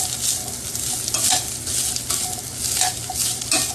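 Diced ham sizzling as it fries in a tablespoon of bacon grease in a skillet. It is being stirred with metal tongs, which clink sharply against the pan a couple of times, near the middle and near the end.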